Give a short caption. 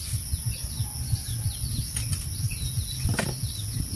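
Steady high-pitched chorus of crickets or other insects, with birds chirping now and then over an uneven low rumble.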